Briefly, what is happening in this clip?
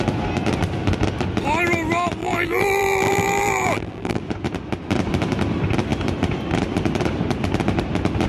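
Grucci aerial fireworks in a finale barrage: shells bursting one on top of another in a continuous, dense run of bangs and crackle.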